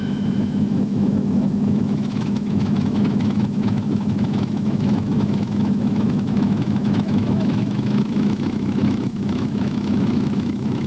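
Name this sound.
aircraft engine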